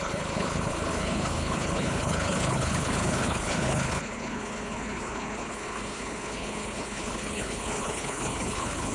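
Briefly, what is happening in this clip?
Diesel engine of an MJ3707-800 portable horizontal band sawmill running steadily while the band blade cuts through a large log.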